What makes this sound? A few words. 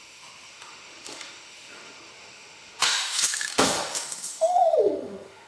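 toy car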